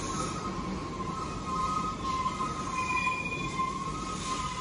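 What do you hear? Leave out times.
R68 subway train pulling into a station.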